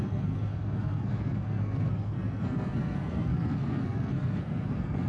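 Steady low rumble of engine and tyre noise from inside a vehicle driving at highway speed.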